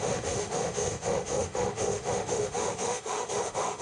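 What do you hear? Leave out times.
Fine-toothed hand miter saw cutting through a carbon fiber bicycle seatpost in a plastic miter box.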